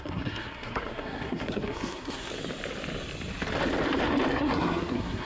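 Mountain bike riding fast down a loose dirt and rock trail: tyres crunching and rattling over dirt and stones, with clatter from the bike and a rumble of wind on the camera's microphone. It grows louder about two-thirds of the way through.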